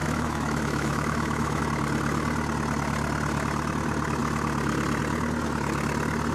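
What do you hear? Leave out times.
IMR Rakovica 60 tractor's diesel engine running steadily under load while pulling a plough through the soil.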